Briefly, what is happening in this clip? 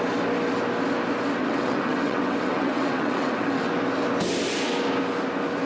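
Steady, loud air and fan noise of a powder-coating booth with a low hum, while a powder spray gun is in use.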